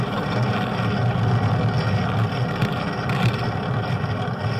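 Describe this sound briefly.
Steady, loud wind and road rumble on the microphone of a camera riding along on a bicycle.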